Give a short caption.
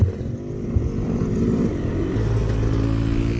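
Yamaha YZ250 dirt bike engine on board, revving up and down repeatedly as the bike is ridden hard around a motocross track.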